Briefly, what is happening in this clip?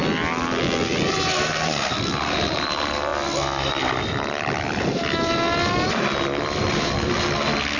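Radio-controlled model helicopter flying aerobatics, its motor and rotor blades whining steadily.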